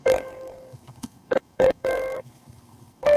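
MuseScore's built-in piano playback sounding short single notes around C5 several times, then a slightly higher note near the end, faint, with a few soft clicks between them. The notes come through even though output has been switched to the JACK audio server, which is not expected.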